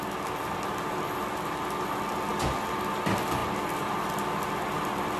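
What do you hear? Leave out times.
Frozen stir-fry vegetables and rice sizzling in a pan on an induction cooktop, a steady hiss over the cooktop's hum with a faint steady whine.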